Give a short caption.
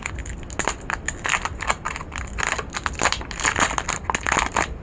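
Crinkly plastic lollipop wrapper being handled and torn open by hand, in crackling bursts.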